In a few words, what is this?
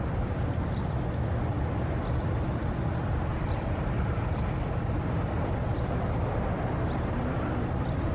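road traffic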